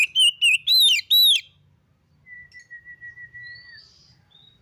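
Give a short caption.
Oriental magpie-robin (kacer) singing in separate bursts of rapid, varied whistled phrases, loudest about a quarter and half way through.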